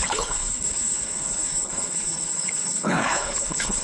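Steady high-pitched insect trill, like crickets, over quiet riverside background, with a few small clicks near the start and a short rush of noise about three seconds in.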